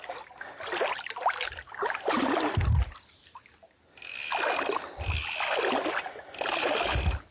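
Spinning fishing reel being cranked, winding in line in several bursts with short pauses, its gears whining.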